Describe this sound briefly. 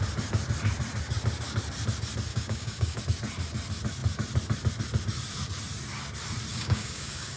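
Hand wet-sanding of single-stage car paint with 1500-grit paper on a sanding block: quick, rhythmic back-and-forth rubbing strokes that flatten out paint runs.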